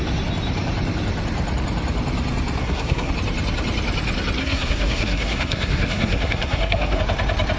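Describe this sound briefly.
Motor-vehicle engine running steadily, with road noise.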